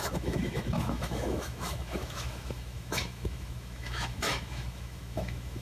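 A few scattered light knocks and clicks over a low steady hum.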